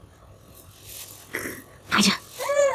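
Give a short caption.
Baby waking from sleep.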